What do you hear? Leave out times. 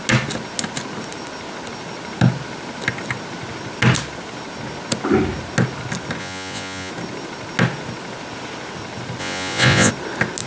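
Irregular small metal clicks and taps from lock-picking tools working the pins of a Kensington tubular laptop lock, a few sharper clicks scattered among fainter ones.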